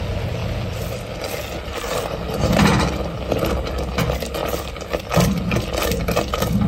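Rice simmering faintly in water in a stainless steel saucepan, then a silicone spatula stirring it, with irregular scrapes and light taps against the pot starting a few seconds in.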